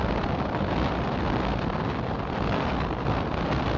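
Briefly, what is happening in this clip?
Steady rush of wind over the microphone of a car-mounted camera moving at about 40 km/h, with the car's road noise underneath.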